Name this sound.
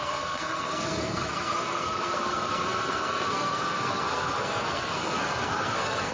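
electric dirt bike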